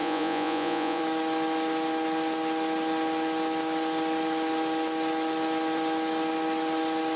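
Helicopter cabin noise: a steady, unchanging whine of several pitches over a constant hiss.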